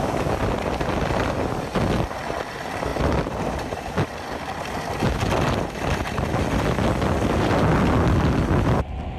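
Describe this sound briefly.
Snowmobile engine running hard at speed, heard from the rider's seat, mixed with a loud rushing hiss.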